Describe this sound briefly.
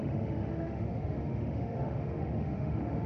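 Highway traffic noise from moving alongside a light truck: a steady low engine hum with tyre and wind roar.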